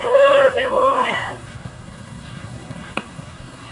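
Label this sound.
animal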